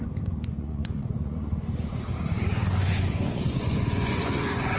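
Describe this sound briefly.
Motorcycles riding at road speed: a loud, steady engine rumble mixed with rushing road and wind noise.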